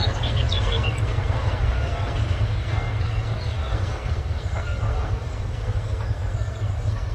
Milkmaids Bridge UK - Freight Train, Long Tailed Tits and Whitethroats
I went to try out my new toy and where better than where trains pass from right to left. MixPre 6 11 with AB Pluggies set 2 feet apart.
England, United Kingdom, 8 July 2021